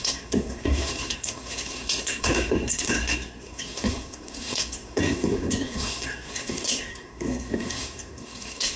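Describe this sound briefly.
Kitchen scissors snipping through dried shredded squid over a stainless steel bowl.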